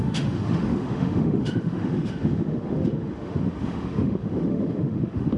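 Wind buffeting the microphone: a loud, gusty low rumble that swells just before and holds throughout, with a few faint short high chirps or clicks over it.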